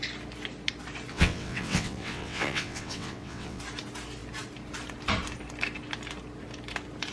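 Kitchen scissors cutting open a vacuum-sealed plastic meat package, with a few sharp snips and clicks and light plastic rustling, over a steady low hum.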